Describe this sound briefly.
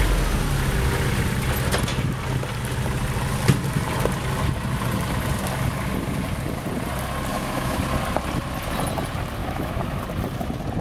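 Kubota L2900 compact tractor's diesel engine running steadily as the tractor drives, with its tyres crunching over loose gravel.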